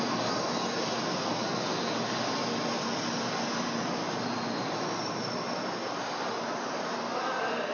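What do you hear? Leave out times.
N700-series Shinkansen train (Sakura, 7000/8000 series) moving slowly alongside the platform with a steady rushing rumble.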